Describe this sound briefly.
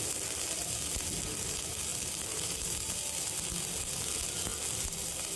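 Self-shielded flux-core welding arc (Lincoln NR-305 wire, 5/64 in) burning continuously with a steady crackle and sputter. A few sharper pops stand out.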